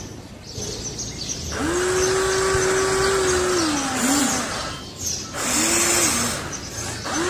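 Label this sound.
RC excavator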